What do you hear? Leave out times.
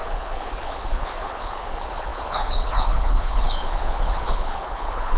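Outdoor forest ambience of birds chirping and trilling in short high calls over a faint steady hiss.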